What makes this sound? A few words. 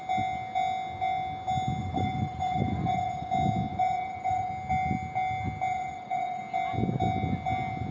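crossing bell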